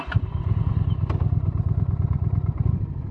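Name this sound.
motorcycle engine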